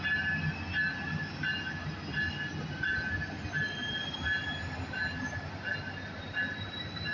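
Amtrak passenger train's cars rolling past, a low rumble with faint wheel squeal that rises slowly in pitch. Over it, a ringing tone repeats about twice a second.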